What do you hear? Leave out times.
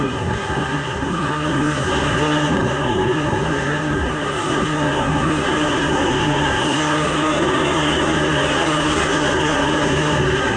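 Tow speedboat's engine running steadily at speed, with wind buffeting the microphone and the rush of water.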